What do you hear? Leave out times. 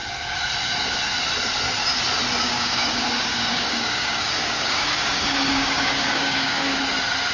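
A 15-car JR East E233-series electric commuter train (E233 plus E231 sets) passes close by.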